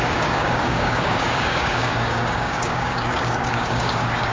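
Engine coolant pouring steadily from a plastic gallon jug through a funnel into a truck's radiator, refilling the drained cooling system.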